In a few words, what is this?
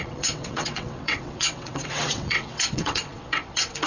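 hydraulic pump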